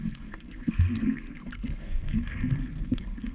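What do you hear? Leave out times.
Muffled water sloshing and moving around a camera held underwater while snorkeling.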